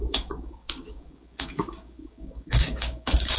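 Glossy trading cards clicking as they are flipped and slid off one another in the hand: a few sharp, scattered ticks. After a short quiet stretch, a denser rustle of handling starts about two and a half seconds in.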